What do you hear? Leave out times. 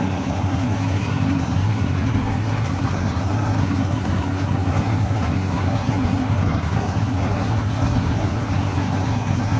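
Boat's engine running steadily at constant speed, an even, unchanging hum with a strong low note.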